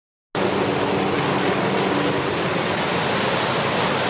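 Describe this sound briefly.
Steady roar of huge breaking ocean waves and whitewater.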